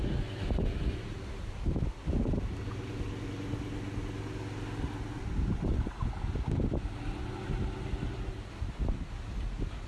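Dodge Ram pickup truck's engine running steadily as the truck pulls forward, with gusts of wind buffeting the microphone.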